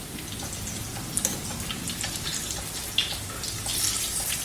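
Breaded lentil croquettes shallow-frying in vegetable oil in a frying pan: a steady soft sizzle with a few small crackles and clicks scattered through it. The cook says the oil is not hot enough.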